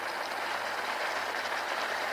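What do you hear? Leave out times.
Seafood paella broth with clams and prawns simmering in a wide pan.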